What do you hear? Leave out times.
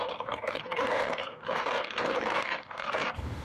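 Close, irregular rustling and brushing handling noise as a phone is moved past clothing and a clip-on plastic drink cup with a straw.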